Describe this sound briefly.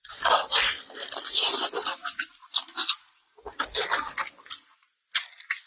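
A person chewing and eating close to the microphone, in irregular bursts with pauses.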